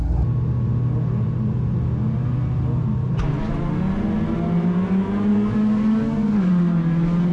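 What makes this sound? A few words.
car engine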